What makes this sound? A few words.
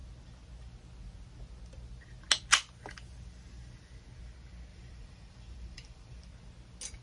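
soda pouring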